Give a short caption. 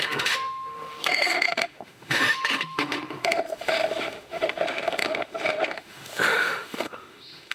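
Ice cubes clinking and clattering into a glass.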